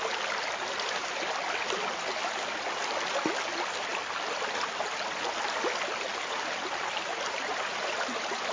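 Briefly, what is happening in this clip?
Small river rushing and splashing over rocks through shallow riffles: a steady, even hiss of white water.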